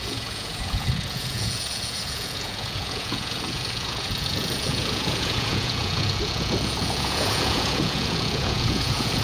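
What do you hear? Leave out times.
A boat's engine running steadily, mixed with a constant rushing noise of wind and sea.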